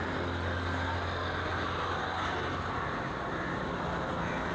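Road traffic: motorbikes, scooters and cars passing on a busy road, a steady running mix of engines and road noise.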